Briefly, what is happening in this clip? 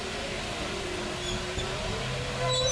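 Steam locomotive LNER A4 Pacific 60009 passing with its coaches rumbling by and steam hissing.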